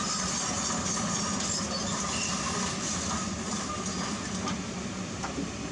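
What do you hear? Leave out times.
Kobelco SK200 hydraulic excavator's diesel engine running steadily while the machine travels on its steel tracks, the track chains clanking and squealing.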